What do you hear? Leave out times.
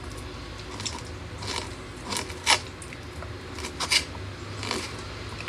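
Metal knife and fork sawing through a cooked steak on a wooden board, with irregular clicks and scrapes of the cutlery against the board.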